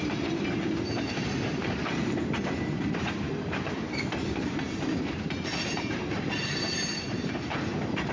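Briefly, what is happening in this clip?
Freight train of open-top cars rolling steadily past: a continuous rumble of steel wheels on rail, with rhythmic clickety-clack over the rail joints and a few brief high wheel squeals.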